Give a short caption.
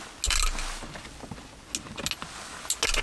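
Camping gear being handled: scattered rustling, small metal clinks and knocks.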